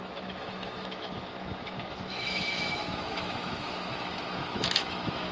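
Diesel locomotives running at low speed, a steady engine hum, as a train of coaches moves slowly past. A brief high wheel squeal comes about two and a half seconds in, and sharp clicks sound at the start and about five seconds in.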